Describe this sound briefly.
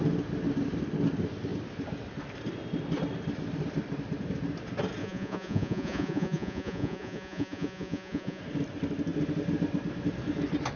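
Indian express train pulling out of a station, heard from aboard a coach: wheels clicking over rail joints and points with a steady running rumble.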